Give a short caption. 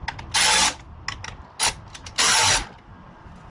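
Workshop handling noise from fitting aluminium motorcycle handguards: scattered clicks and knocks of metal parts and tools.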